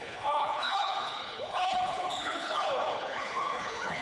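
Voices calling out and shouting in an echoing school gymnasium, with some held, drawn-out calls between about one and three seconds in.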